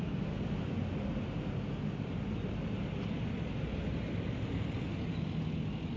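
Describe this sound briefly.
Road traffic passing close by: a dump truck, cars and motorbikes driving over the level crossing, giving a steady mix of engine noise and road rumble.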